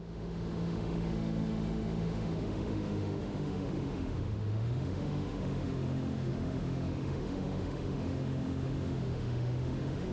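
Airboat's engine and air propeller running at speed, a loud steady drone that starts abruptly and rises slightly in pitch about four and a half seconds in.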